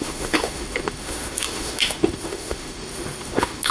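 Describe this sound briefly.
Close-miked chewing of a spoonful of chili: soft wet mouth sounds with scattered small clicks and smacks.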